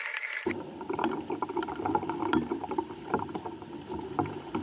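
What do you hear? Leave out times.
Storm rain pattering and splashing, with many sharp ticks.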